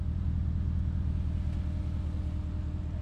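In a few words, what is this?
car engine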